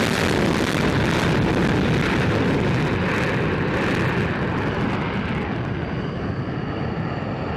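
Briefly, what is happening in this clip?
F-15 fighter jet's twin jet engines at takeoff power, running loudly as the jet rolls down the runway and climbs away.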